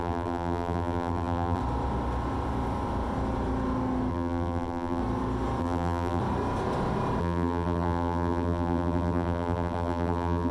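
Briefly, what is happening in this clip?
Koehring 440 dragline's engine running steadily as the machine digs, heard loud from inside the operator's cab. Its pitch dips and recovers a few times as the bucket is hoisted, swung and cast.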